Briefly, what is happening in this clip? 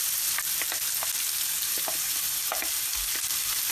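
Onions, garlic and beef sizzling in a nonstick frying pan, with a steady hiss and frequent sharp taps and scrapes of a wooden spatula stirring them.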